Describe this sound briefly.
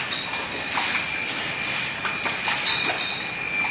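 Cows drinking at a water trough, their metal neck chains clinking against the trough rails in small clicks.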